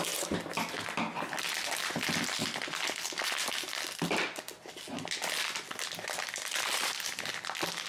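Crinkly plastic blind-bag wrapper crinkling and rustling unevenly as hands pull and tear it open, with a sharp knock right at the start.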